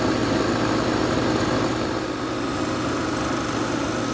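Small wood lathe running steadily while a skew chisel shaves a spinning bloodwood pen blank, an even hum with a light hiss of cutting.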